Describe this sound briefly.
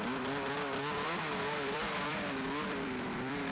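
A snowmobile engine close by, revving unevenly.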